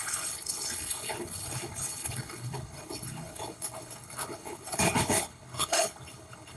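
Masala paste sizzling and bubbling in hot oil in a frying pan as a spatula stirs it. About four and a half seconds in comes a quick run of sharp utensil clacks, and a single louder one about a second later.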